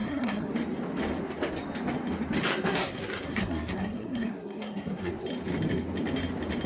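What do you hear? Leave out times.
Mancha electric mine locomotive running at full throttle on its track: a steady rumble of steel wheels on rail, with frequent clacks and rattles as it rides over the rail joints.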